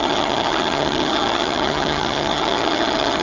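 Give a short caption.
Bernina 570 QE sewing machine stitching a steady seam through fabric and foundation paper.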